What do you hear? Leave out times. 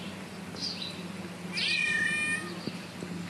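Cat meowing.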